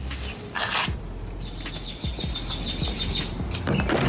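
Rustling and small knocks from handling things inside a car, over a steady low hum. A faint high trill runs for about two seconds in the middle, and a short, louder rustle or thud comes about four seconds in.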